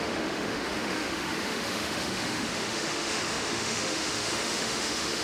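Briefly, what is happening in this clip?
New York City subway trains moving along the platform: a loud, steady rumble and rattle of the cars and wheels on the rails.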